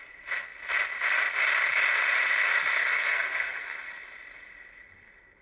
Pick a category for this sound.
Sound effects > Vehicles